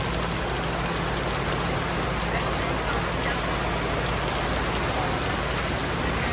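Shower rain falling steadily, an even hiss of rain on the ground and surrounding surfaces.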